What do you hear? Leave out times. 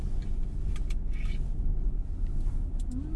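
Inside a car towing a caravan: a steady low rumble of engine and tyre noise as it drives along, with a few light clicks and knocks.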